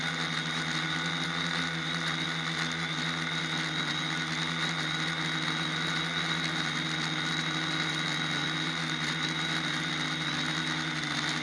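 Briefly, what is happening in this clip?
Quadcopter's electric motors and propellers, heard from its onboard camera.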